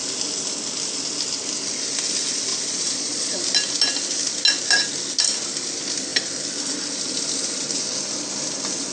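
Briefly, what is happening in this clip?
Whole capelin shallow-frying in oil in a cast-iron pan, a steady sizzle throughout.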